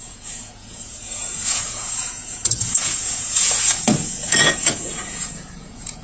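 A quick run of clicks and knocks, from about two and a half to four and a half seconds in, as something is handled inside the car cabin, over a faint steady hum and a thin high whine.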